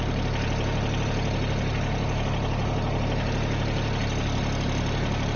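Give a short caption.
An engine idling steadily: a constant low hum with no change in speed.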